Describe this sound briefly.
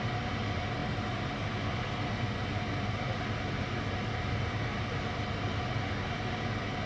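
A steady mechanical hum, like a fan or motor running in a kitchen, with faint background voices and light clinks of a metal pan being handled.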